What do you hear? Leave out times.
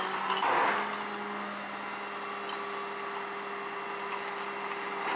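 McNeilus M5 rear-loader garbage truck's diesel engine idling while bins are knocked against the hopper, with several sharp knocks.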